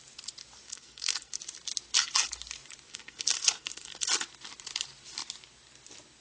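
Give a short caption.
A baseball card pack wrapper being torn open and crinkled by hand.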